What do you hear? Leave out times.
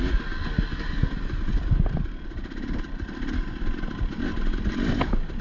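Enduro dirt bike engine revving up and down continuously as it is ridden over rough ground, with frequent knocks and clatter from the bike.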